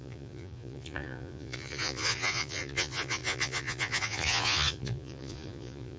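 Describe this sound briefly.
Sandpaper rubbed back and forth in quick, even strokes over the bottom end of an 18650 lithium cell, scuffing off what is left of the tack-welded strips.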